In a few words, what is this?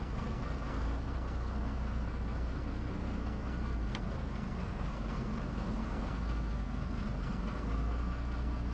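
boat engine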